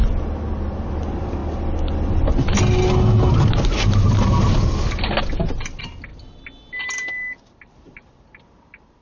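Car cabin engine and road noise as recorded by a dashcam, rising to a loud noisy stretch about two and a half seconds in that lasts a couple of seconds and then fades. Near the end there is a short steady beep, then faint ticking about twice a second.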